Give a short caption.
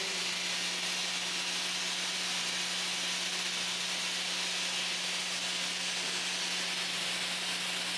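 SNX nVision contour edgebander running while a curved panel edge is banded.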